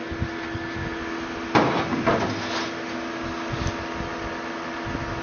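Steady hum of the small cooling fan on a cylinder-barrel heat test jig, with a couple of short clattering knocks from handling about halfway through.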